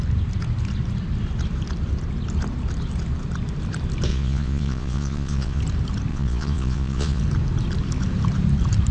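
A dog lapping water from a plastic bowl: many quick, irregular splashy laps over a steady low rumble.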